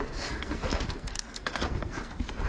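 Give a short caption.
Mountain bike descending rocky dirt singletrack at speed: tyres crunching over dirt and stones, with frequent sharp knocks and rattles as the bike hits rocks, over a steady low rumble.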